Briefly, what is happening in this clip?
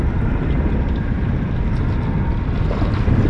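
Wind buffeting the microphone steadily, over water lapping against a small open boat's hull.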